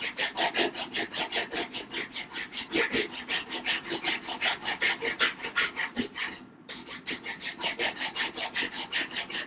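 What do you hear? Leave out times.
Hand file rasping back and forth across the edge of a wooden cat-door frame in quick, even strokes, taking the side down so the frame fits.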